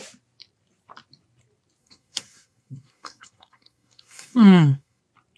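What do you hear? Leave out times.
A person quietly chewing a bite of soft muffin, with faint scattered mouth and cutlery clicks.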